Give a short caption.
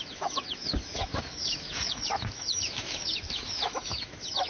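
Chicks peeping continuously in a rapid run of high peeps that fall in pitch. Now and then stones knock together as rocks are stacked.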